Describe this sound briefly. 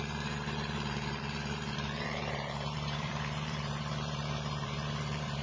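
The drive engine of a 4-inch centrifugal sand dredging pump runs at a steady speed with a constant hum. Sand-and-water slurry gushes from the discharge pipe and splashes onto the sand below.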